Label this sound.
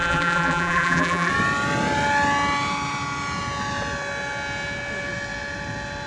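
RC airplane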